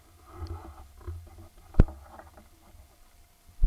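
Handling noise from a camera mounted on a weapon while the hunter moves through undergrowth: a low rumble with light scuffing and rustling, and two sharp knocks, the louder about two seconds in and a second near the end.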